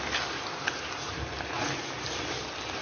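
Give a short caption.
Wooden spatula stirring thick chicken chukka masala in a heavy pot, with irregular scrapes and light knocks over a soft sizzle of the oil frying underneath.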